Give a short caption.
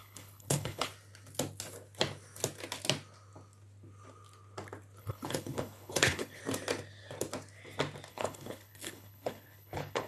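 A bag of lavender-scented cat litter being opened by hand: its packaging crinkles and tears in irregular crackles.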